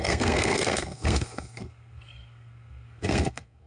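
Rustling and scraping handling noise for about two seconds as the phone camera is set in place beside a paper towel, then a short rustle a little after three seconds.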